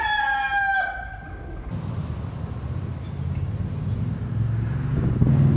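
A rooster crowing once, one long cock-a-doodle-doo that cuts off about two seconds in. Then a steady outdoor hiss, with a low rumble growing near the end.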